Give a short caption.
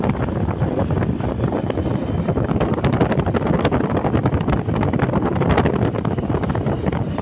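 Wind buffeting the microphone of a Hero motorcycle ridden at about 55 km/h, a loud steady rushing with rapid flutter, the bike's running and road noise blended underneath.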